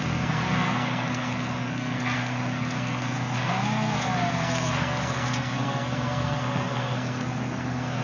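Dogs sniffing and playing, with a drawn-out whine-like call about three and a half seconds in that rises, then slowly falls, and a shorter one near the end, over a steady low hum. Light jingling of collar tags.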